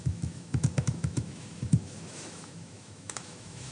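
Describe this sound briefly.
Typing on a computer keyboard.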